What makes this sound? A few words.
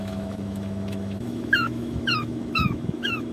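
animal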